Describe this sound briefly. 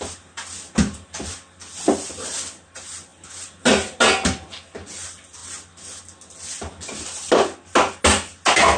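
A broom sweeping a hardwood floor, with scattered sharp knocks and taps of the broom and its handle.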